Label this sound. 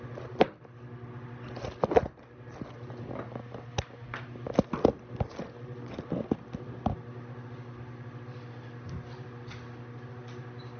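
exhaust fan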